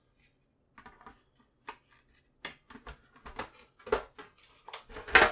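Sheet-metal cover of a security-camera recorder (DVR/NVR) being put back onto its metal chassis: scattered metal clicks and scrapes, with the loudest clack near the end.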